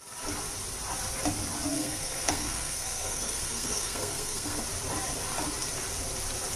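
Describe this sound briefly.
Chopped onions and tomatoes frying in oil in a non-stick pan, sizzling steadily while a spatula stirs and scrapes through them; the tomato-onion masala is cooking down in the oil.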